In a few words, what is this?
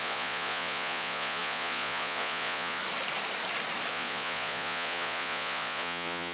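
stream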